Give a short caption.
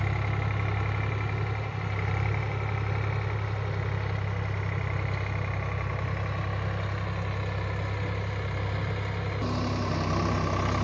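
Swaraj 744 XT tractor's three-cylinder diesel engine running steadily under load while pulling a rotary tiller through soil.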